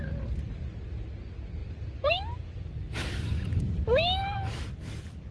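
A cat meowing three times: a level call at the start, a short upward-sliding meow about two seconds in, and a longer meow that rises and then holds about four seconds in. Short bursts of noise come between the later calls.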